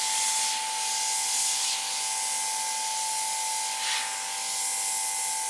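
Airbrush spraying paint: a steady hiss of compressed air.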